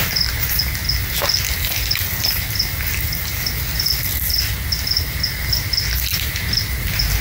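Crickets in lizard tanks chirping faintly: a steady run of short, high chirps, several a second. A few faint clicks sound now and then.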